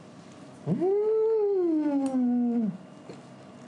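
A man's long, wordless moan of delight at the taste of food, lasting about two seconds: the pitch leaps up, then slides slowly down.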